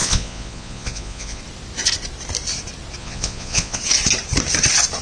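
Large round card-stock cards of the Wild Unknown Archetypes oracle deck being handled and laid on a pile: faint rustling and soft flicks of the cards, starting about two seconds in.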